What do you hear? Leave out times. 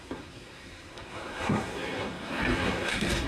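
Wooden slatted room divider being handled in and out of its cardboard shipping box and stood upright: wood knocking and scraping against cardboard.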